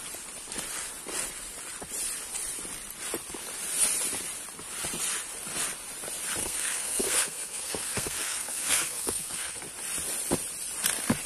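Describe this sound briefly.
Footsteps of hikers on a muddy dirt trail through tall grass, irregular steps, over a steady high-pitched hiss.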